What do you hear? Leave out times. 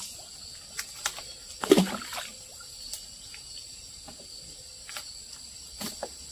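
Water splashing and dribbling, with scattered knocks.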